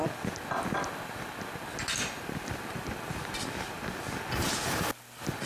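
Metal rolling pin rolling out pizza dough on a board, a steady rubbing rustle with a few soft knocks as a metal cake pan is handled and greased.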